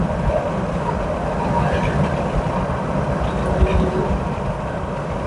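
Steady road noise inside a moving car's cabin: a low rumble of tyres and engine as the car drives along.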